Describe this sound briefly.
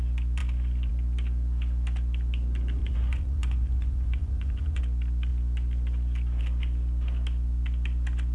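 Typing on a computer keyboard: a quick, irregular run of key clicks with short pauses between words, over a steady low hum.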